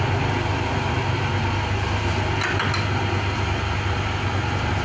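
Timken-type lubricant wear tester humming steadily, with three quick metallic clicks about two and a half seconds in as the steel lever arm holding the test block is set in place against the test ring.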